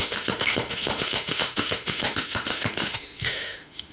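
A deck of tarot cards being shuffled by hand: a quick, irregular run of soft card clicks and slaps that dies away about three seconds in.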